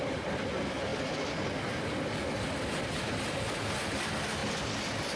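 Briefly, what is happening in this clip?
Loaded freight wagons of a Class 66-hauled train rolling past close by: a steady, loud noise of wheels running over the rails, with a constant tone held underneath it.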